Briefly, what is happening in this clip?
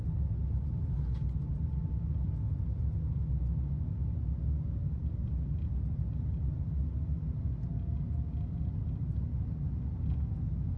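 Airbus A350-900's Rolls-Royce Trent XWB engines heard from inside the cabin over the wing: a steady low rumble.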